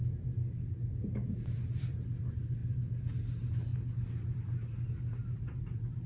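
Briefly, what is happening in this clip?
Steady low rumbling hum, unchanging throughout, with a few faint rustles now and then.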